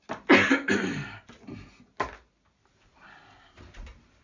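A man coughing into his hand: a long bout about half a second in, then one short cough about two seconds in.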